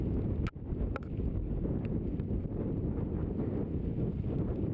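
Strong mountain wind buffeting the camera's microphone in a steady low rush, with a sharp click about half a second in and a fainter one just after.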